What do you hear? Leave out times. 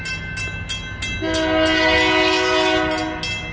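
A locomotive horn sounds the grade-crossing signal: two long blasts, a short one and a long one, over the steady ringing of the crossing bell.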